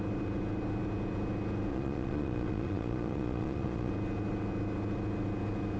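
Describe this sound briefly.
Cockpit noise of a Schweizer 300C (Hughes 269C) piston helicopter in flight. Its four-cylinder Lycoming engine and rotors make a steady, loud drone, with a thin steady whine above it.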